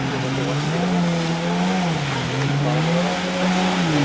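Jet ski engine revving up and down in pitch about three times over a steady hiss, as the craft is thrown through tight turns.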